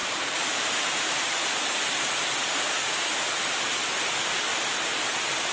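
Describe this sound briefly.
Small waterfall cascading in thin streams down stepped rock, a steady even rush of water with its flow on the low side.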